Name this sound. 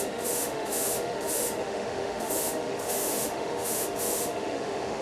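airbrush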